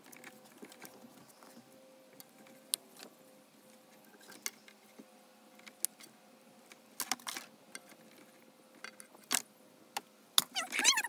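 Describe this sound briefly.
Handling noise as a transducer cable is pulled and fed through a boat's deck compartments.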